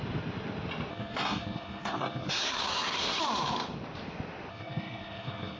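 Pneumatic impact wrench hammering in bursts as it undoes the bolts of a Renault Triber's gearbox casing, with a long loud burst around the middle and a shorter one near the end.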